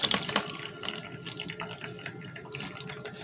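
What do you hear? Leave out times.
Chicken boiling stock poured through a fine mesh strainer into a bowl, splashing and trickling.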